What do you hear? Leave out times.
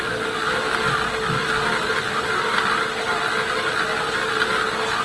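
A steady buzzing hum with a fluttering hiss above it, unchanging throughout.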